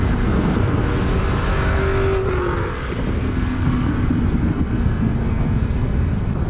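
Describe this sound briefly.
Nissan 350Z HR's 3.5-litre V6 heard from inside the cabin at full throttle, its pitch climbing through the gears with several upshifts.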